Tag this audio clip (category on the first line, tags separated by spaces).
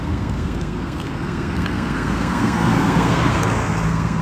Sound effects > Vehicles
field-recording tampere